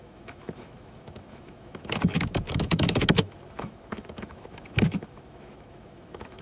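Keyboard typing: a few scattered key clicks, a quick run of clicks about two seconds in, then a single louder click and a few more near the end.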